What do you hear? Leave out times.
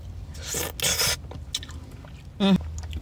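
Close-up eating sounds of a melting Outshine pineapple frozen fruit bar: biting into it, slurping and chewing.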